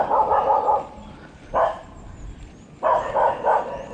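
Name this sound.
animal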